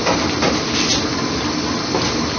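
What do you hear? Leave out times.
Pan of rice and water boiling on a gas hob: a steady hiss of bubbling with a few faint pops.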